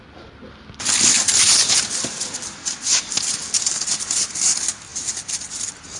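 Footsteps crunching and scuffing on crusted, icy snow: a dense run of crisp crunches that starts about half a second in and dies away near the end.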